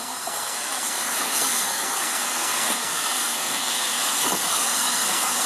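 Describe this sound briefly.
Steam hissing from GNR Class N2 0-6-2T tank locomotive No. 1744 as it moves slowly with steam blowing from around its cylinders. The hiss swells and fades in long waves.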